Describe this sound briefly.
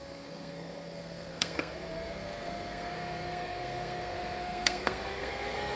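Mini evaporative air cooler fan's small electric motor is clicked on with a button and spins up with a rising whine. Two more clicks step it up through its speed settings, each raising the pitch. It runs steadily at its top 'strong wind' setting.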